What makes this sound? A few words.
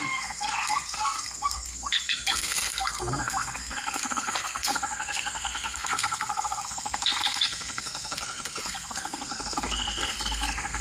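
waterhen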